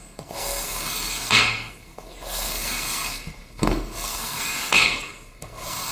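A knife drawing through set coconut burfi in a metal plate: soft scraping strokes, with two sharp clicks of the blade striking the plate, about one and a half seconds in and again near five seconds.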